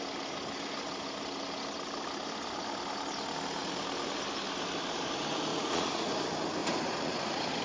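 Queued car engines idling at a level crossing, growing a little louder near the end as traffic begins to move off over the crossing.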